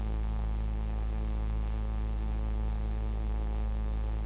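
Steady electrical mains hum and buzz from the audio equipment, unchanging throughout, with a faint hiss above it.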